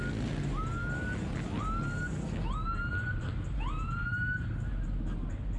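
Police car siren giving short rising whoops, about one a second, five in all, stopping a little under four and a half seconds in. A steady low rumble of vehicle engines runs under it.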